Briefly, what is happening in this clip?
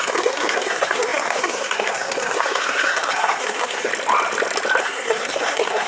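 Water splashing and bubbling steadily in a fish-rearing tank, churned where an inlet pipe and aeration line enter it.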